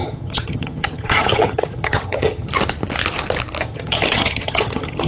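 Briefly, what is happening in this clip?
Thin clear plastic protective film crackling and crinkling as it is peeled off a hardboard sheet and handled.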